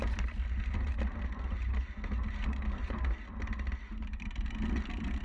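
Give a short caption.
Wind rumbling heavily on a bike-mounted camera's microphone during a fast ride down a dirt forest trail, with the bike rattling and clicking over the rough ground.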